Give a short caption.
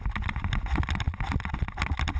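Unpowered gravity-racer cart (carrilana) rolling over the road, its metal frame and checker-plate floor rattling and clattering rapidly over a low tyre rumble.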